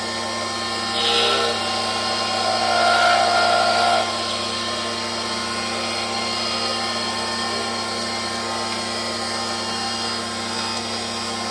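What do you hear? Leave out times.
Small benchtop metal lathe running with a steady motor hum and whine, the tool cutting the spinning workpiece in short passes.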